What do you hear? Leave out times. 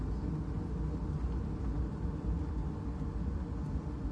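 Steady low cabin rumble of a Boeing 757-232 taxiing after landing, its engines at idle and its wheels rolling on the taxiway, with a few faint ticks.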